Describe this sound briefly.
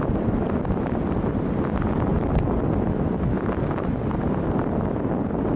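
Steady wind rushing over the microphone of a camera in free flight high above the ground, a constant low rumbling airflow noise with no break.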